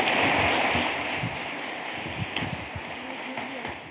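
Audience applause, gradually fading.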